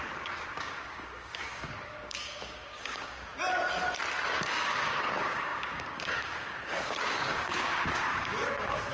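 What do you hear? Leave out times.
Hockey pucks struck and deflected, cracking off sticks, goalie pads and the boards again and again, each knock ringing in the rink, with voices calling in the background.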